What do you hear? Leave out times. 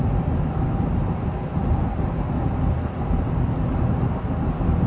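Inside the cabin of a 2016 Toyota Land Cruiser Prado 150 at highway speed: the 2.8-litre four-cylinder turbo-diesel's steady drone mixed with road and tyre noise.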